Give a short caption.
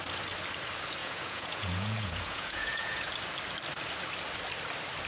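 Rain pattering steadily on the surface of a koi pond, with a continuous trickling splash of water.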